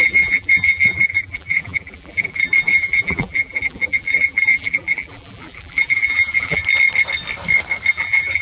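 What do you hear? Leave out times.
Basset hound whining at a burrow.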